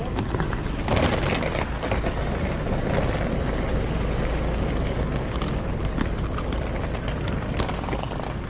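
Street traffic noise with a steady low rumble, mixed with the hard wheels of a rolling suitcase rattling and clicking over paving stones and a road crossing.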